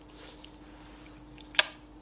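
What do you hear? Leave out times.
A few sharp smacking clicks and softer wet mouth noises, as of close kisses and licking, over a steady low hum.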